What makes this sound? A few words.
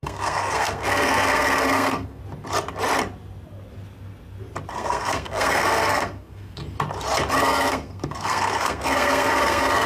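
machine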